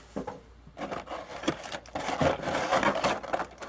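Hands handling a clear plastic blister tray, a dense, irregular run of crinkles, rubs and small clicks starting about a second in.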